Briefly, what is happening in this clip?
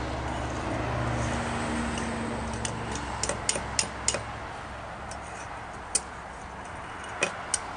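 Graphite mold parts and clamps clicking and clinking against each other and against metal tongs as the clamps are pulled off and the two mold halves taken apart.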